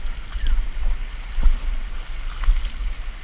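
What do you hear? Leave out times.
Wind buffeting the microphone in an uneven low rumble, over faint water sounds.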